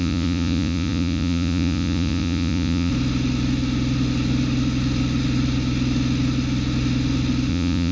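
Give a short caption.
Cessna 210's six-cylinder piston engine and propeller running steadily in flight, heard from inside the cabin: a constant low hum with a set of steady tones above it.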